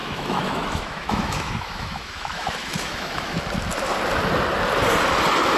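Small waves washing onto a pebble beach, with wind rumbling on the microphone; the wash swells louder near the end.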